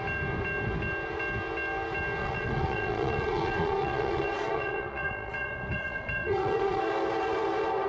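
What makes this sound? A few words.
crossing bell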